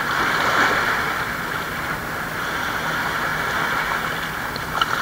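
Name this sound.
waves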